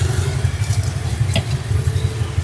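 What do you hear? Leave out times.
A motorbike engine idling close by, a steady low hum, among street traffic. Faint voices, and now and then a short click or rustle of food being packed in plastic bags and banana leaf.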